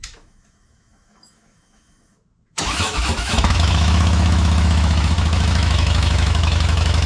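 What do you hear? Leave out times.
A couple of clicks.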